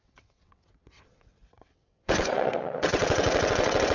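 AR-15 rifle bump-fired through a Slide Fire stock, which uses recoil plus forward pressure from the shooter's hand to work the trigger. It is quiet for about two seconds, then one shot, then from about three seconds in a fast, even string of shots like full-auto fire.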